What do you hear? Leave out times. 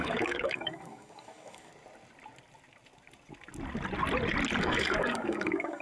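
Scuba diver breathing through a regulator underwater.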